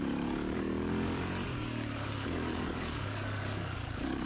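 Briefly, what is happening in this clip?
Dirt bike engine being ridden hard on a trail.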